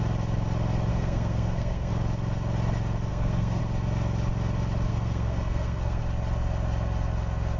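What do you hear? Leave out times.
Triumph Speed Twin 1200's 1200 cc parallel-twin engine, with its 270° crank, running through the stock exhaust at a steady engine speed, holding one pitch and one loudness throughout.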